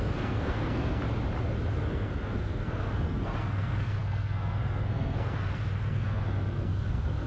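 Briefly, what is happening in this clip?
Motorcycle engine running steadily at road speed, with wind noise on the microphone swelling now and then.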